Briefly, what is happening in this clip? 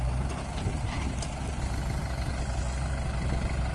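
Diesel engines running steadily: a Mahindra 585 DI tractor's four-cylinder diesel idling close by while a JCB backhoe loader works, with occasional knocks as soil is dumped into the trolley.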